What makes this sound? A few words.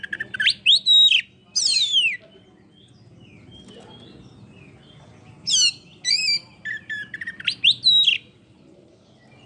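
magpie-robin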